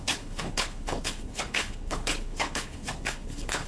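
Deck of Angel Oracle cards being shuffled by hand to draw cards: a quick, irregular run of card snaps and slaps, about five or six a second.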